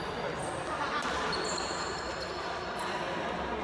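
A single sharp crack of a badminton racket striking a shuttlecock about a second in, followed by a lighter hit, with brief high squeaks of court shoes on the floor.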